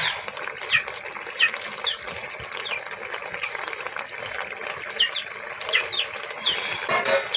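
Small birds chirping over and over, short high calls that drop in pitch, above a faint steady hiss. Near the end, a quick double knock, the loudest sound.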